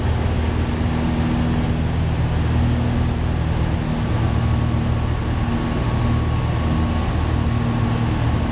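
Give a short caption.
Light piston airplane's engine and propeller drone heard inside the cockpit on final approach: a steady low hum of several tones with a hiss of airflow over it.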